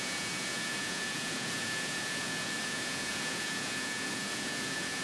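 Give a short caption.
F-104 Starfighter's General Electric J79 turbojet running steadily on the ground, a loud, even rush with a high steady whine over it, echoing inside a hardened aircraft shelter.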